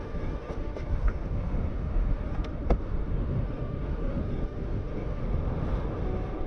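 Riding noise from a 50 cc Yamaha Gear scooter: wind rushing over the camera mixed with the small engine running and road rumble, a steady low roar. A few short clicks or knocks stand out about one and three seconds in.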